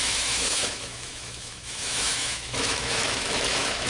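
Plastic trash bag and the things inside it rustling and crinkling as they are rummaged through by hand, in uneven bursts with a lull after about a second.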